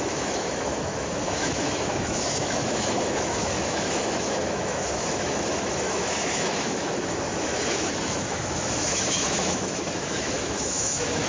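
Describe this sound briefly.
Freight cars rolling past close by: a steady rumble of steel wheels, with clickety-clack over the rail joints.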